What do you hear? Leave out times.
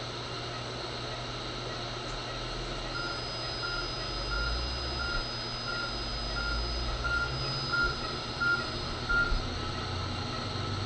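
C-arm fluoroscope sounding its X-ray exposure warning.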